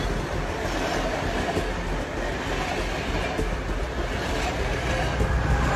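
Train passing at close range: a loud, steady rumble and rattle of wheels and carriages on the rails.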